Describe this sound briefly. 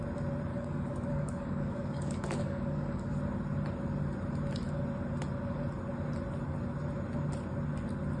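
A craft knife blade cutting and prying into a hard bar of soap, giving scattered crisp crackling clicks as small cubes and chips break away, over a steady low hum.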